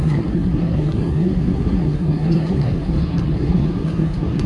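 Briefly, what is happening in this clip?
Airbus A320 cabin during taxi: the engines running at idle as a steady low rumble with a constant hum.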